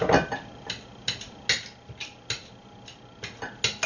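Spoon clicking and scraping against a ceramic baking dish while spreading a thick ricotta mixture over the bottom, about ten irregular taps and scrapes.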